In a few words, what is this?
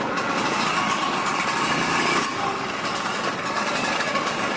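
scooter engine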